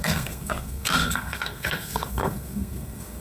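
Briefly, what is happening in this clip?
Hard plastic toy pieces clicking and tapping as play vegetables are set on a plastic cutting board and cut apart with a toy knife.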